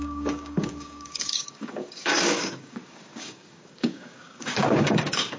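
Keys jangling and rattling in a door lock, then a door being opened, with louder bumps about two seconds in and again around five seconds in.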